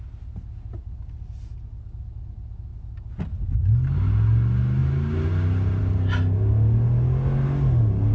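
2017 Ram pickup's 5.7-litre Hemi V8, heard from inside the cab, idling at a standstill, then launching at full throttle about three and a half seconds in for a 0-60 run. The engine note climbs steeply, drops briefly at an upshift near the end, and climbs again.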